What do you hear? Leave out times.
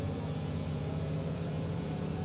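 Dennis Trident double-decker bus pulling away and gathering speed, heard from inside. The drivetrain note climbs steadily, with a rising whine from the rear axle that this bus was known for.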